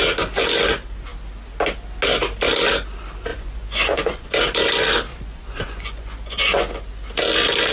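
Stainless-steel bowl scraping and clattering on a wooden floor as a cat pushes it with its paw, in about a dozen short irregular bursts.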